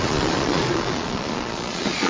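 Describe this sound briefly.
Airbus A380 vacuum toilet system flushing: air and waste rush through the long waste pipe toward the vacuum waste tank, a loud steady rushing hiss.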